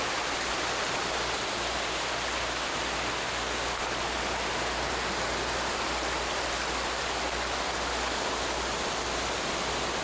頭城鎮外澳里, Yilan County - sound of the waves
In the beach, There are boats on the distant sea, Hot weather, sound of the waves
Zoom H6 MS+ Rode NT4
Yilan County, Taiwan, 29 July 2014, 15:01